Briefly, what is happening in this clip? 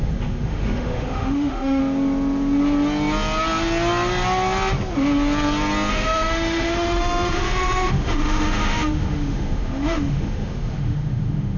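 Porsche Cayman GT4 race car's 3.8-litre flat-six heard from inside the cockpit, accelerating hard through the gears.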